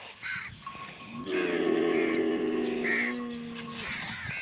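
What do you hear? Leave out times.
Dromedary camel herd.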